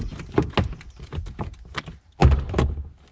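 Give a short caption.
Plastic clicks and knocks as the clip-held left A-pillar trim of a Daihatsu Move Canbus is pulled off by hand.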